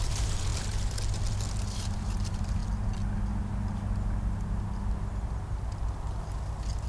Sudeikių sen., Lithuania, dried oak
dried oak leaves in the wind